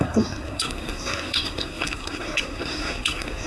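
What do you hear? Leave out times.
Close-up chewing, crunching and mouth clicks of someone eating raw shrimp and fresh leafy herbs.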